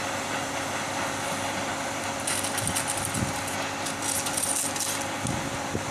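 Railway station ambience: a steady electrical hum, a few low wind thumps on the microphone, and a spell of faint metallic clinking and rattling from about two and a half to five seconds in.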